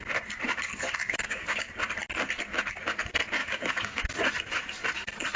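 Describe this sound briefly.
Close-miked chewing of curry and rice eaten by hand, a dense run of small wet mouth clicks and lip smacks.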